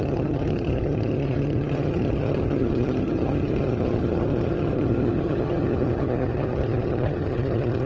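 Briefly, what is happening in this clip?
Suzuki underbone motorcycle's small single-cylinder engine running steadily at road speed, with heavy wind rushing over the microphone.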